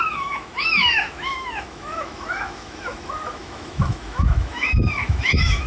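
Newborn puppies squealing and whimpering: a run of short, high, rising-and-falling cries, two or three a second. Several dull low thumps near the end are the loudest sounds.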